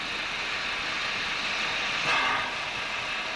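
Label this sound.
steam locomotive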